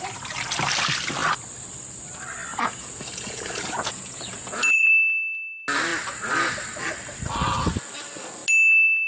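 Garden hose water running into a plastic poultry waterer, then two edited-in single-pitch dings, one about four and a half seconds in and one near the end, each ringing out and dying away over about a second.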